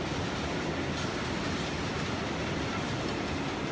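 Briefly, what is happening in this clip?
GE U20C (GEU-20) diesel-electric locomotive approaching at speed, its diesel engine drone growing steadily louder.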